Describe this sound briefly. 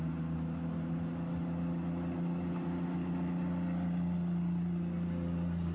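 Engines of two modified Toyota sedans, one after the other. The first runs at steady revs.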